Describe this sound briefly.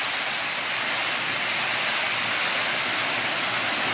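Coaches of a steam-hauled passenger train rushing past close by, wheels running on the rails with a steady rushing noise.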